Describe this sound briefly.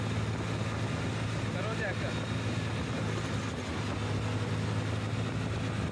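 New Holland 3630 4WD tractor's three-cylinder diesel engine running steadily while the tractor drives along the road, heard from the driver's seat.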